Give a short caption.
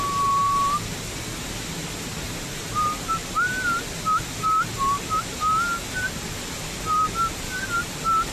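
Someone whistling a meandering tune of short sliding notes.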